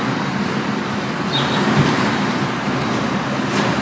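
Steady outdoor road-traffic noise: an even rumble of passing and idling vehicles, with one faint short high chirp about one and a half seconds in.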